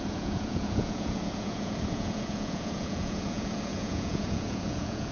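Excavator engine running steadily with a low, even hum, heard from high on the boom while the hydraulics swing it around.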